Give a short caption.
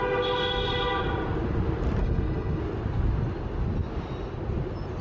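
Street traffic rumble and road noise heard from a moving bicycle.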